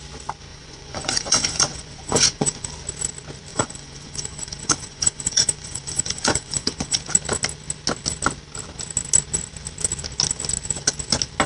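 Wire whisk clicking and scraping irregularly against a metal saucepan, stirring margarine and white chocolate as they melt. The clicks start about a second in.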